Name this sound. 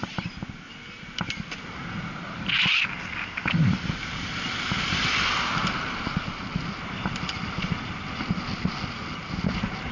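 bicycle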